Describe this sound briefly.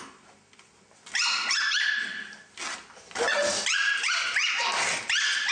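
Chihuahua pups yipping and barking in play, in quick high-pitched flurries.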